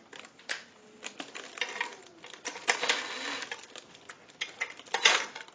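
Clicks, knocks and plastic packaging rustling as a ceiling fan's metal mounting bracket is handled, with a short whir of a cordless DeWalt drill about five seconds in, as it is set to back out a bracket screw.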